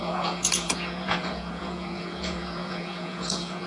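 A few sharp computer mouse clicks, two in quick succession about a second in and another shortly after, with fainter ticks later, over a steady low hum.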